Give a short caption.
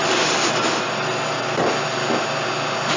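Lathe-mounted cloth buffing wheels spinning with a steady motor hum.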